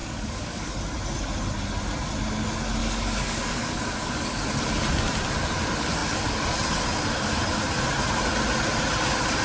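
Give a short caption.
Aircraft engines starting and spooling up: a whine that climbs steadily in pitch over a rushing noise that keeps growing louder.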